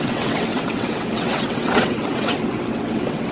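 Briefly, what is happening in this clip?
Steady whooshing noise of a commercial kitchen exhaust hood fan running.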